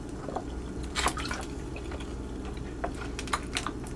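Water sloshing and glugging in a plastic water bottle as it is tipped up for a drink, with short wet clicks and gulps scattered through.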